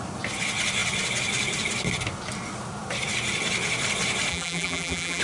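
A wooden stick stirring and scraping acrylic paint around a plastic plate, a steady rubbing that pauses twice, with one light tap midway.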